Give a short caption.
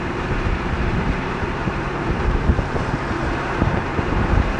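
Audi RS 4's V8 engine under track driving, heard from inside the cabin, with wind and tyre noise.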